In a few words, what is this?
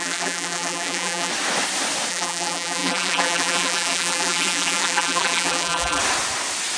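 snow sliding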